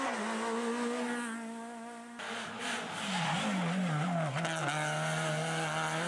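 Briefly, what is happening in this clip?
Rally car engines at full throttle. A Citroën Saxo rally car's engine climbs steadily through the revs.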